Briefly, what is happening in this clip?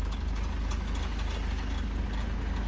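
Isuzu Hi-Lander's 2.5-litre diesel engine idling steadily, heard from inside the cabin.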